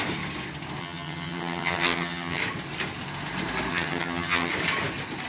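A heavy truck's diesel engine idling steadily, with a handful of short sharp knocks over it.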